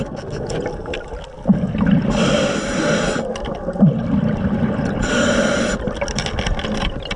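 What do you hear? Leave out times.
A diver breathing underwater.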